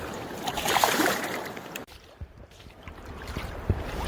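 Shallow river water splashing and sloshing around a steelhead being released by hand. It comes in two bursts, about a second in and again near the end, with quieter water in between.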